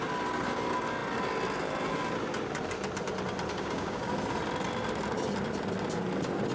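Motor scooters' small engines running and pulling away, with a rapid, even firing rhythm that becomes more pronounced from about two and a half seconds in.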